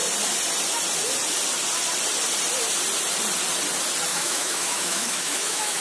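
Small waterfall splashing down over rocks into a pool: a steady rush of falling water.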